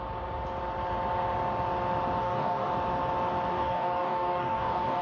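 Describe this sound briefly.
Fan of a Mobicool 12 V thermoelectric cooler running, a loud steady hum with a whine in it. It runs nonstop because the cooler has no thermostat.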